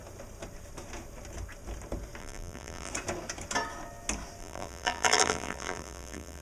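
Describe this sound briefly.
Small clicks, taps and rustles of power supply cables and plastic SATA power connectors being handled and pushed onto drives inside a metal PC case.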